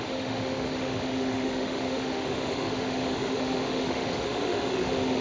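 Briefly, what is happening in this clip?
EF65 electric locomotive running light, humming steadily at a standstill.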